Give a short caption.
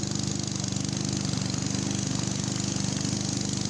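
Small boat engine running steadily at speed, driving a narrow wooden longboat along a river.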